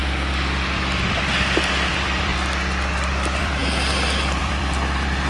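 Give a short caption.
Steady low mechanical rumble, like a running engine.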